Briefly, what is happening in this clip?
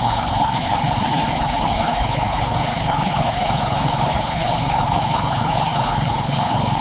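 A 7 hp power tiller's small engine running steadily at an even speed, with no change in revs.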